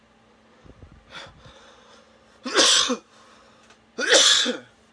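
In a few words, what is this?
cough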